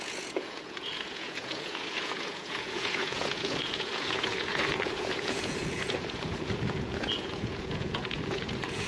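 Gravel bike tyres rolling over a loose gravel track: a continuous crackling crunch peppered with small pops of stones, over a steady hum, growing a little louder about three seconds in.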